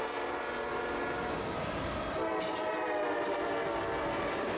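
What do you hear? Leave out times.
Diesel freight locomotive's multi-chime air horn sounding several long blasts for the grade crossing as the train approaches, the last blast the longest.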